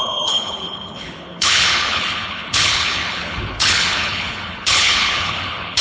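A gym interval timer's long start beep, ending just under half a second in. Then a barbell loaded with 20 kg bumper plates hits the floor five times, about once a second, as reps are done at speed, each thud trailing off over about a second.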